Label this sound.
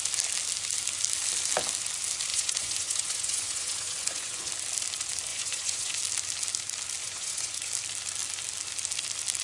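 frying food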